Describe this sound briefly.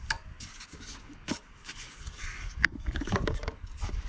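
Plastic air filter cover on a Honda GX160 engine being unclipped and worked off, with several sharp clicks and rubbing, scraping noise.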